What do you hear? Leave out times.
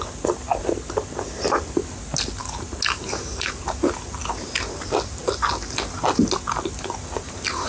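Chewing and crunching of crisp fried samosa pastry: a run of irregular, sharp crackles.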